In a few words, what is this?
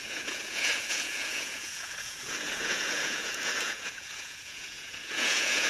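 snow scraping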